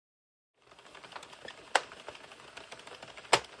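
Plastic circular knitting machine being cranked, its needles clattering steadily as they run past the cam, with two sharper clicks along the way. The sound starts about a second in.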